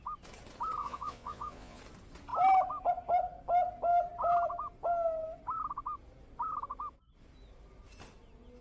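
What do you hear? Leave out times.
Bangkok-type perkutut (zebra dove) singing.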